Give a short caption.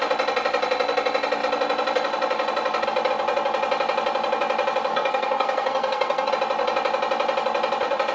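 Bridgeport vertical milling machine running a cut.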